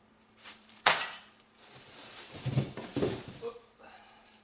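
Parts being unpacked from a cardboard box with foam packing: a single sharp knock about half a second in, then a stretch of rustling and scraping as items are handled and pulled out.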